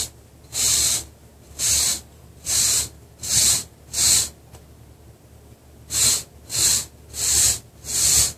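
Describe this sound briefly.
Wave brush stroked through short, close-cropped hair on the crown.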